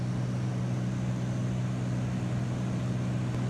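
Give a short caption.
Small propeller plane's engine and propeller droning steadily, heard from inside the cabin as a constant low hum.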